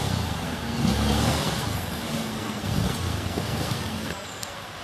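A motor vehicle engine running, its low hum rising and falling in pitch, then dropping away about four seconds in.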